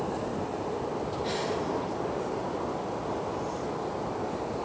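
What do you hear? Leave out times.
Steady, even rumble of a running metro escalator in its long tunnel.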